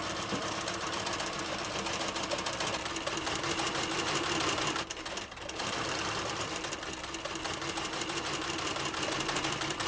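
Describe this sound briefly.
White electric domestic sewing machine stitching at speed.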